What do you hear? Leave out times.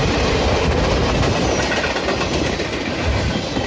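Freight train cars rolling past close by: a steady rumble of steel wheels on rail that swells and eases slightly as the cars go by.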